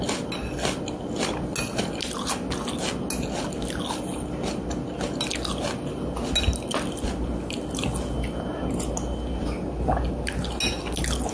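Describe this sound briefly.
A person chewing and biting food close to the microphone: soft, scattered mouth clicks and crunches.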